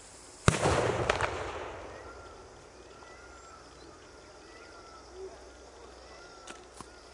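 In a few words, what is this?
firecracker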